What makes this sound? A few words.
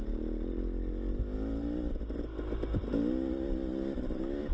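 dirt bike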